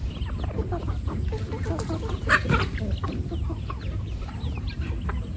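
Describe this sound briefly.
A flock of chickens clucking softly while foraging.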